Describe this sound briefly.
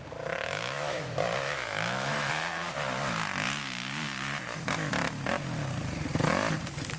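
Motocross bike engine revving hard as it climbs a steep sandy slope.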